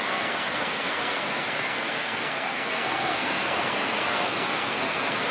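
Ocean surf breaking against the foot of a sea cliff, heard from the clifftop as a steady wash of noise.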